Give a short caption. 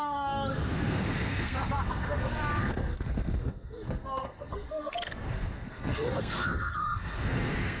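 Wind buffeting the microphone of a Slingshot reverse-bungee ride's onboard camera as the capsule is flung and swings, with the riders screaming and crying out.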